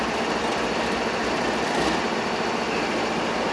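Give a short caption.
Norfolk Southern train moving through a rail yard: the steady rolling noise of the train.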